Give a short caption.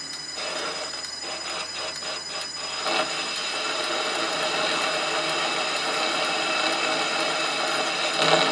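Metal lathe running, turning a miniature engine crankshaft between centres: a steady whine of the motor and gearing with the tool cutting.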